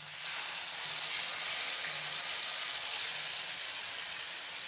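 Wet spinach paste hitting hot oil and butter in a non-stick kadai, sizzling loudly. The sizzle swells about half a second in and then holds steady.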